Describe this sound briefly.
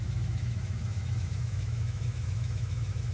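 Turbocharged SN95 Mustang engine idling steadily, heard up close in the open engine bay: a loud, even low rumble.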